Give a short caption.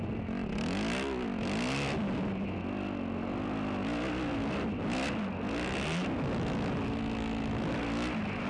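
Dirt bike engine running hard, revving up and dropping back again and again as it is ridden along a dirt trail.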